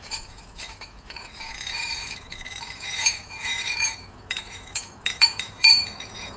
Soundscapes > Urban
small metal tubes brushed against concrete arrhythmically. A car also drives by. Recorded on a zoom h1n field recorder.